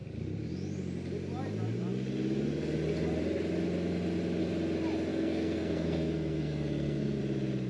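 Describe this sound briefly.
Toyota Hilux engine revving under load as the truck climbs a rutted mud hill.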